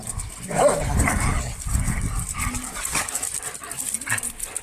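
Dogs tussling in play, with one short loud yelp about a second in and a few smaller yips and barks.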